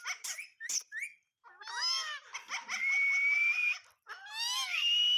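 Indian ringneck parakeet calling: a quick run of short chirps, then a few rising calls, then two long, loud calls, each held on one steady high pitch for about a second, cutting off sharply near the end.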